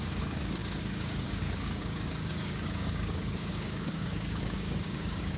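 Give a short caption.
The engine of a bangka outrigger boat runs steadily under way, over a rushing hiss of wind and water.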